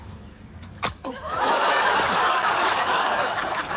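A single sharp crack of a baseball bat hitting the ball about half a second in, followed by studio audience laughter that starts soon after and continues.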